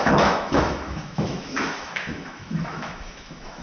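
A string of sharp knocks at an uneven pace, echoing off hard stone walls and growing fainter towards the end.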